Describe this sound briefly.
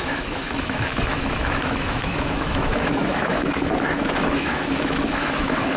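Mountain bike rolling along a dirt singletrack: knobby tyres running over packed dirt and leaves, with frequent clicks and rattles from the bike as it bumps over the trail.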